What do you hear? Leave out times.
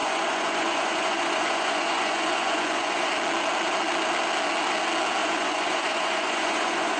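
Television static: a steady, unbroken hiss of white-noise snow with little bass.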